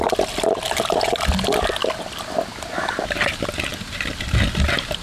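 A wooden dal masher (mathu) twirled rapidly between the palms in a clay pot of boiled greens, churning them into a mash. It makes a wet churning sound with many quick, irregular clicks of the wood against the pot.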